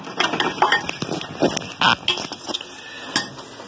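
A spoon clinking and scraping against a ceramic plate while it digs through a heap of rice. The sound is a string of irregular short taps and scrapes, loudest near the start and again about two seconds in.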